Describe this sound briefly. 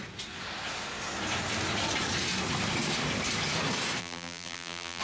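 Metal shopping trolleys rattling as they are wheeled across the elevator floor, after a few sharp clicks as the elevator doors open.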